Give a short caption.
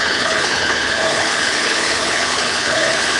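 Link-Belt 160LX excavator's diesel engine running steadily at one speed.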